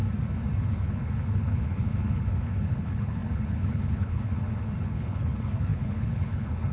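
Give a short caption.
Steady low rumble of a Tesla's cabin, even and unchanging, with a faint steady hum above it.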